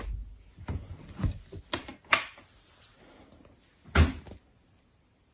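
A LIXIL window's latch handle being turned and the sash moved: a run of sharp clicks and knocks, then one louder thud about four seconds in.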